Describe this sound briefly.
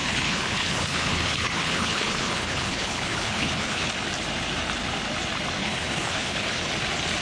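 Chicken pieces frying in hot ghee in a large iron kadai, a steady sizzle throughout.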